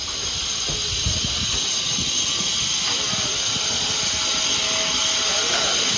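A steady high hiss that starts suddenly and stays even, with a few low thumps in the first two seconds.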